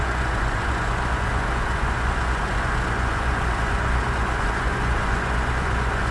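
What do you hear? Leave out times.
Heavy equipment engine idling steadily, a constant low rumble with a faint steady hum.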